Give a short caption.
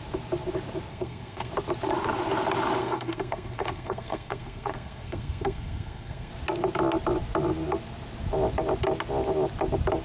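Footsteps crunching through dry grass and brittle brush, with a run of dry stems crackling and snapping, louder in several bunches.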